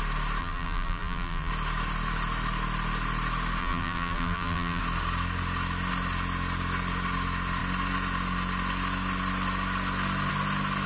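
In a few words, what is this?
car engine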